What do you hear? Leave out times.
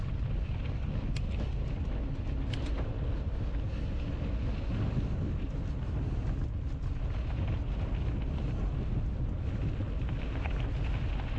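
Wind buffeting a GoPro Hero11 Black's microphone during a mountain bike ride, heard as a steady low rumble, with trail hiss and a few sharp clicks from the bike.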